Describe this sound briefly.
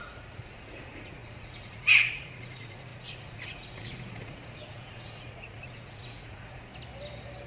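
Several birds chirping and calling in short quick notes.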